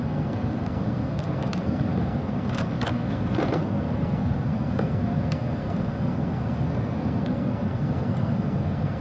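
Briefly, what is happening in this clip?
A steady low rumble of background noise, with scattered clicks and knocks of hard plastic as a block-off plug is worked into a plastic airbox.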